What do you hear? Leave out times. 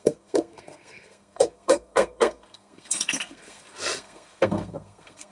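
Cobbler's hammer tapping small nails into the heel top-piece of a shoe.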